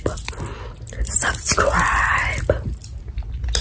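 A person's faint breathy voice, close to a whisper, with soft mouth clicks and one sharp click near the end.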